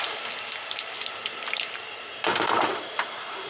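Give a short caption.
Sweet soy simmering liquid (sake, soy sauce, sugar and honey) bubbling and sizzling around chicken wings in a frying pan.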